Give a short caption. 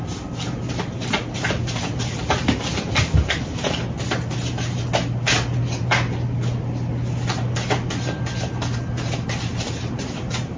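A deck of cards being shuffled by hand: soft, irregular flicks and clicks, with a faint steady low hum underneath.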